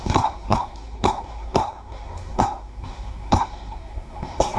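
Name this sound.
paintball marker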